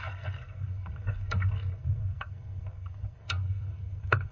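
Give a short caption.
Water sloshing and slapping against a small sailing dinghy's hull just after it has been righted from a capsize, with frequent sharp knocks from the boat and rigging over a steady low rumble.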